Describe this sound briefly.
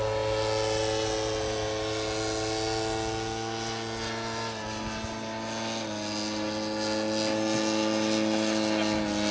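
Quadra 35 two-stroke gasoline engine of a giant-scale Ziroli Fokker Dr.1 triplane model in flight, a steady propeller drone that shifts slightly in pitch a few times with the throttle.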